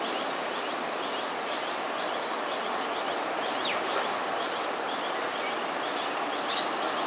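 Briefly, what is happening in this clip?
A steady high-pitched insect chorus over an even outdoor hiss.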